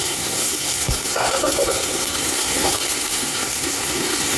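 Chopped garlic and red onion sizzling in hot oil in a stainless steel pan, freshly added for sautéing. A few sharp clicks stand out over the steady sizzle, the clearest about half a second and a second in.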